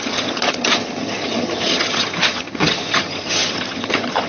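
Thin Bible pages being turned and flipped: a run of crisp paper swishes and small clicks as the pages are leafed through.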